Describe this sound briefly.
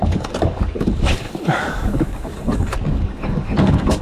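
Choppy water slapping against a small boat's hull, with wind on the microphone and irregular knocks throughout.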